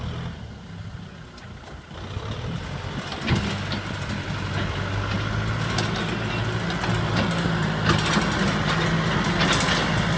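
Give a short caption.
Kubota M6040SU tractor's diesel engine running steadily under load as it pulls a disc plough through dry ground.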